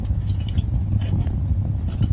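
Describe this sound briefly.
Light, irregular clicks and crackles from camp cooking.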